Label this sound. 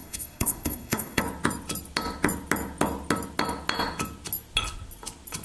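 mortar and pestle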